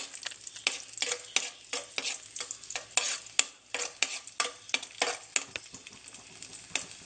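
A spoon scraping and knocking irregularly against a pan, several times a second, as raisins are stirred in hot ghee, over a steady sizzle of frying. The raisins are being fried until they swell.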